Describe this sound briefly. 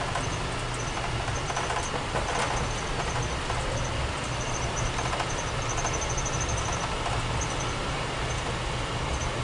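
Amtrak Keystone Service passenger train running along the track, heard from inside the car.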